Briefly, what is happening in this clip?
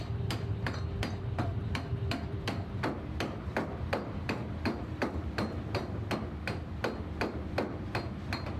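Power hammer forging red-hot steel for a truck axle shaft.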